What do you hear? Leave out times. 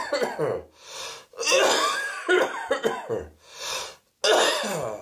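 A person coughing in a long fit.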